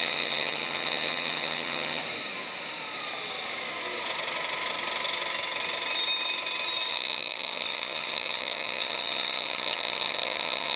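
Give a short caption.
Detroit Diesel Series 50 diesel engine of a 1996 Nova Bus RTS transit bus running while the bus is under way, heard from inside the bus.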